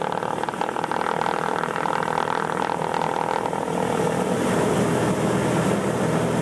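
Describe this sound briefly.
A Cessna 172M's four-cylinder Lycoming engine and propeller, heard from inside the cabin.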